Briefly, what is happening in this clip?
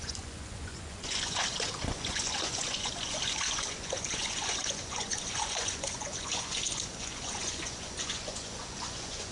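White-tailed deer wading through shallow swamp water, its steps splashing and sloshing.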